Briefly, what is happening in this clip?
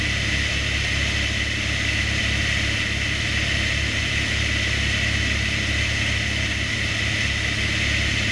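Airplane engine and propeller droning steadily, heard from inside the cabin.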